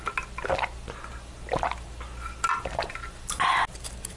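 Close-miked drinking of water from a cup through a straw, with small wet mouth clicks and swallows. About three and a half seconds in there is a short, louder bite into fried food.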